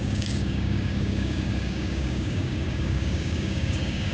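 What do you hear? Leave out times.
A steady low engine rumble.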